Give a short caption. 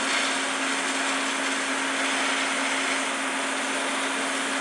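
An engine or motor running steadily with a constant hum over a loud, even hiss, unchanging throughout.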